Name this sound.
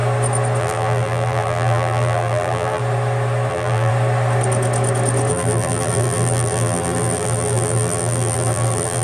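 metal lathe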